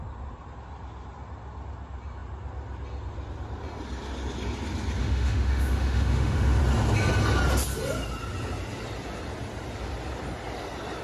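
Diesel-hauled Amtrak passenger train approaching and passing at speed: a rumble that builds to its loudest as the locomotive goes by about seven seconds in, then steady wheel and rail noise as the stainless-steel coaches pass.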